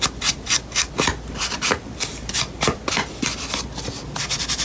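Foam ink blending tool dabbed and swiped along the edges of a small piece of kraft paper, inking it blue: quick, irregular papery taps and scuffs, about three a second, lighter and closer together near the end.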